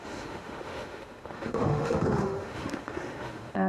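Knocks and clunks from handling a tilt-head stand mixer and its steel bowl after the motor has been stopped. Near silence for about the first second and a half, then a loud cluster of knocks around two seconds in and a couple more after.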